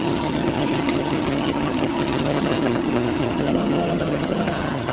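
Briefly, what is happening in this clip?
Dirt bike engine running hard under the rider, its pitch repeatedly rising and falling as the throttle is opened and eased off.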